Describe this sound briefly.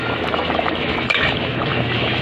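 Tomato sauce with bananas simmering in a pot, a steady bubbling with small pops, and a few sharper clicks.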